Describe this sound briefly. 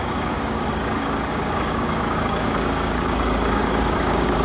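A DAF CF510's Paccar 510 bhp six-cylinder diesel idling steadily.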